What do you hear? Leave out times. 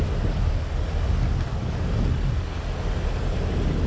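A fishing boat's engine running steadily, a constant low hum, under wind buffeting the microphone.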